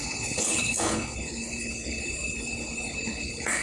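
Brief clatters of kitchen handling: two knocks close together about half a second in, and one sharp click near the end.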